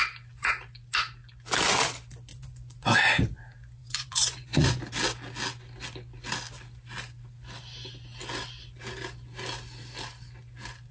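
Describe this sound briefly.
Zapp's Voodoo kettle-style potato chips being bitten and chewed.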